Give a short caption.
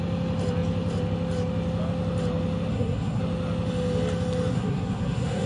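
Truck engine running steadily to power its boom crane, with a steady high hum from the hydraulics over the engine drone, as the crane slowly lowers a concrete burial vault on chains.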